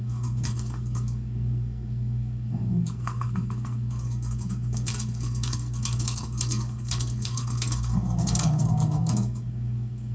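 Typing on a computer keyboard: a short burst of key clicks, then a longer fast run of keystrokes that stops shortly before the end, over a steady low hum.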